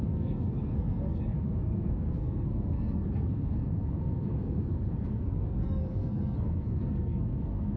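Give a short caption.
Steady cabin noise inside an Airbus A320neo in flight: an unbroken drone of airflow and CFM LEAP-1A engine noise, deepest in the low end, with a faint steady tone on top.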